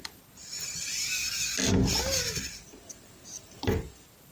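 Small electric motor and metal gear reduction of a 1/43-scale LDARC RC crawler whining as it is driven over rocks, the pitch rising and falling with the throttle. A sharp knock comes about two seconds in and a click near the end.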